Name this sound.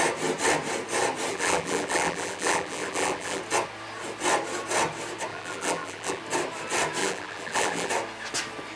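hand saw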